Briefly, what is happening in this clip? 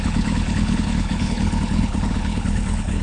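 Yamaha FZS600 Fazer's carbureted 600 cc inline-four idling steadily.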